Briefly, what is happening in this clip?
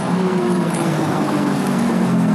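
A line of Ferrari sports cars driving past one after another at parade pace, their engines revving up and falling back.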